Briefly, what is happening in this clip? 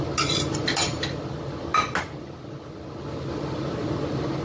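A pan of broth boiling steadily.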